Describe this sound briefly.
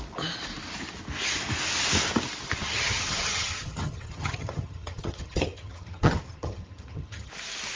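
Cardboard packing being torn and crumpled by hand in stretches of rustling, with several sharp knocks as the packing and the cocobolo wood is handled on the desk.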